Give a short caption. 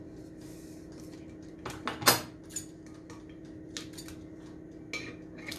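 Hands handling a paper-wrapped stainless steel tumbler and tape on a countertop.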